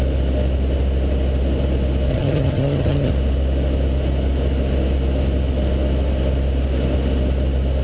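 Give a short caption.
Cessna 152's four-cylinder Lycoming O-235 engine and propeller droning steadily in flight, heard inside the cabin.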